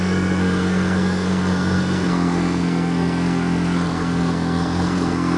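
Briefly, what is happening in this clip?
A small vehicle's engine running as it drives across a field, carrying the microphone.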